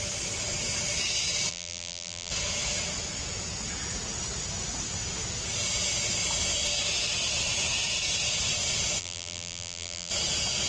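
Steady high-pitched outdoor hiss that swells louder about a second in, eases off, then swells again about six seconds in and holds.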